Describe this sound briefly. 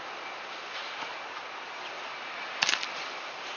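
Steady outdoor background noise from a futsal game.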